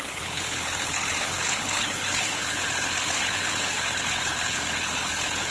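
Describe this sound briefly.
Engine of a hydraulic pile-driving rig's power pack running steadily.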